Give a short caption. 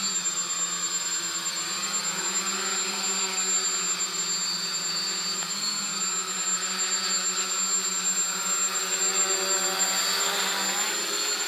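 Electric motors and propellers of a small multicopter hovering, a steady pitched hum whose pitch keeps wavering as the motor speeds are corrected.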